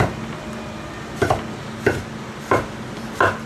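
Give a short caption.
Broad-bladed kitchen knife chopping on a wooden cutting board: about eight sharp knocks at an uneven pace, some in quick pairs, the last ones loudest.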